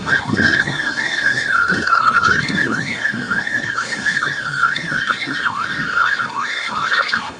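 Fishing reel being wound in against a hooked fish, its gears giving a steady wavering whine under the load of the bent rod.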